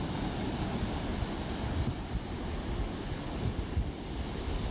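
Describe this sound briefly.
Ocean surf breaking and washing up a sandy beach in a continuous rushing wash, with wind buffeting the phone's microphone in gusts.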